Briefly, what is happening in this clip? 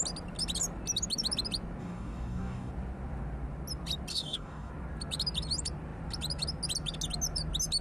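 A caged European goldfinch singing: short bursts of rapid, high twittering, about seven phrases with pauses between them.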